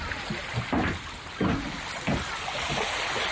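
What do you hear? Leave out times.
Beach ambience of surf washing steadily.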